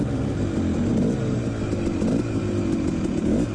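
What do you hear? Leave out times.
KTM 300 two-stroke dirt bike engine revving up and down with the throttle while riding. Its pitch rises and falls repeatedly.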